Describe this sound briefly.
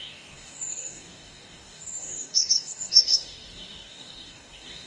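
Birds calling.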